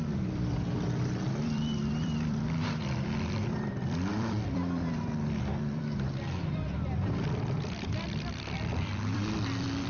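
Several compact demolition-derby cars' engines revving and running hard, their pitch repeatedly climbing and dropping as the drivers accelerate and back off.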